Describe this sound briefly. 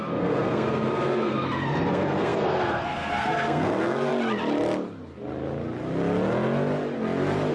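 Dodge Charger doing donuts: its engine revs up and down over and over while the rear tyres squeal and spin on the asphalt.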